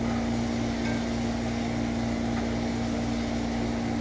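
Zucchini, onion and salt pork frying in a skillet: an even sizzle over a constant electrical hum, with a couple of faint clicks as a fork turns the food in the pan.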